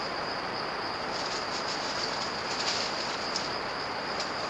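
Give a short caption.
Insects chirping in a steady high-pitched chorus that swells and fades, over a constant hiss.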